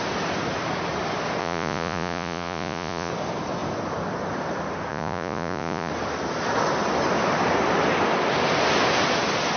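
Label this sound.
ocean waves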